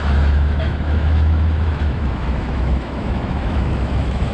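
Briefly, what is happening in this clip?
Traffic on a city street.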